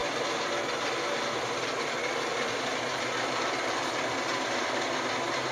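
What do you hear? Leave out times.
Lodge & Shipley 14-inch geared-head engine lathe running with no cut, a steady mechanical whir with faint steady tones from the drive, unbroken throughout, with one short click late on.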